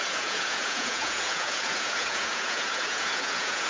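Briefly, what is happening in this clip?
Shallow stream running over rocks: a steady rushing of water.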